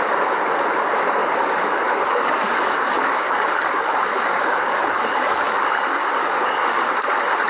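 Steady rushing of river rapids, fast water pouring over stones. It cuts off abruptly near the end.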